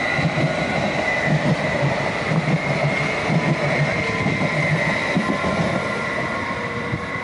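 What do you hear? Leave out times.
Stadler FLIRT electric multiple unit rolling past along the platform, with high squealing tones from its wheels on the rails.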